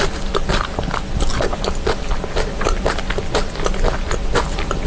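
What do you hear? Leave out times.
Close-miked chewing and biting of jjajang rice mixed with chopped Cheongyang chili peppers, with a wooden spoon clicking and scraping against the bowl.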